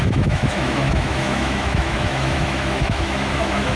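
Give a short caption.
Steady hum of a room fan running, with soft taps of cards and deck boxes being handled on a play mat.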